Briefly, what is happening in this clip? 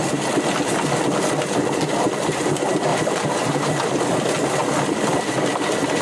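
Homemade barrel-style chicken plucker running: its motor-driven spinning plate tumbles scalded roosters against the rubber plucking fingers, a steady, dense clatter of knocks, while a garden hose sprays water into the drum.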